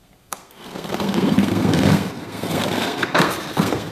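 Cardboard box and its paper packing being handled and opened: rustling and crinkling, with a few light knocks. It starts about half a second in, after a moment of silence.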